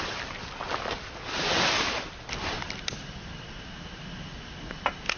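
Vinyl air mattress scraping and rustling against tent nylon as it is shoved through the tent door, in two swells. A few sharp clicks follow later.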